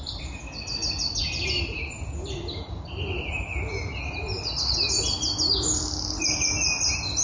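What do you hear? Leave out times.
Several songbirds singing and calling together, a dense mix of high chirps and rapid trills, over a low steady rumble.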